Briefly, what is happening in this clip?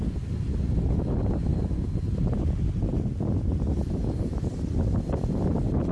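Wind buffeting the camera's microphone.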